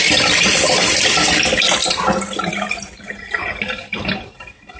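Cold tap water running into a pot of hard-boiled eggs, fading away over about the second to fourth seconds as the flow stops.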